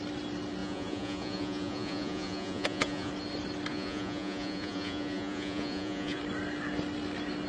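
Steady background hiss with a constant low hum, broken by two sharp clicks close together about two and a half seconds in.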